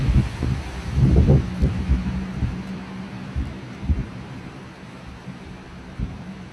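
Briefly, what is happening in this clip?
Torrential rain in a storm, a steady hiss.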